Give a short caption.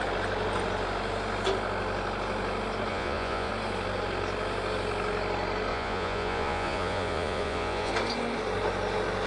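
Backhoe loader's diesel engine running steadily as the machine digs and loads, with a few faint knocks.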